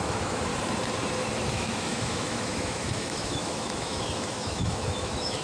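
Steady outdoor background noise with a faint, steady insect buzz. A few faint high chirps come near the end, and there is a brief low thump about four and a half seconds in.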